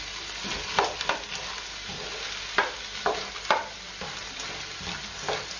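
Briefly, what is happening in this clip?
Diced vegetables, egg and green peas sizzling steadily in a nonstick pan, with the scrape and knock of a wooden spatula and a plastic turner stirring them against the pan.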